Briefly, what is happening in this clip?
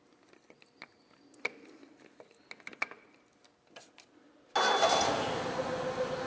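Wrench and hydraulic hose fittings clinking on metal in a string of sharp, separate clicks as hoses are fitted to a forklift's steering cylinder.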